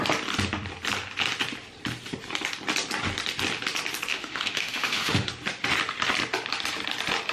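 Small brown paper gift bag being handled and opened by hand: paper crinkling and rustling, with a quick irregular run of crackles and taps.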